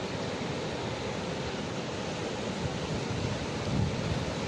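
Muddy floodwater rushing down a swollen river in standing waves: a steady, unbroken rushing noise.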